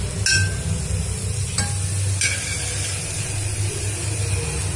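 Metal tongs clinking against the pan and plate while noodles are lifted out and served. Two sharp clinks with a short ring and a couple of lighter taps, over a steady low hum.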